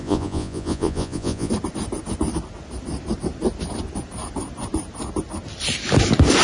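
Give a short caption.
Pencil scratching on a sheet of paper as lines are sketched, faint.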